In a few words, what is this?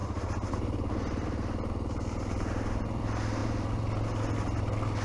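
motorcycle engine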